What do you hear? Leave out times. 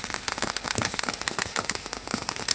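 Blank gunfire: rapid strings of machine-gun and small-arms shots crackling almost without pause, with louder single bangs scattered through, about half a dozen times.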